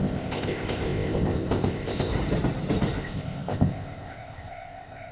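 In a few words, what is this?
level crossing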